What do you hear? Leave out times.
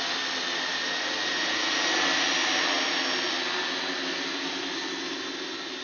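Xaircraft 600D quadcopter's motors and propellers running in flight, a steady whine with several fixed high tones.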